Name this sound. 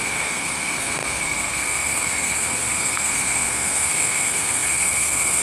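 insects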